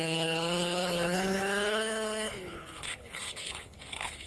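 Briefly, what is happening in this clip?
Large-scale RC Baja buggy running on a dirt track.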